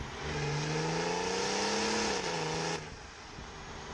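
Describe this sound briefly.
Modified BMW 335d's twin-turbo diesel inline six heard from beside the exhaust tailpipe while driving, over steady road and wind noise.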